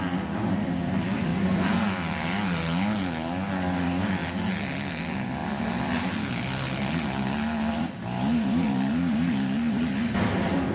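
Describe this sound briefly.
Motocross bike engines racing on a dirt track, revving up and dropping back repeatedly as they run through the gears.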